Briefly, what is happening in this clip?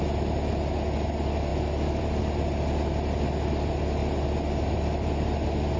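Single-engine light aircraft's piston engine and propeller running at steady cruise power, a loud, even drone with a deep hum, heard from inside the cockpit.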